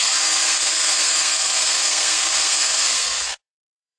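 A small Stihl battery-powered garden tool running with no load: it starts at once, runs steadily for about three seconds with a steady whine, begins to slow and then cuts off abruptly.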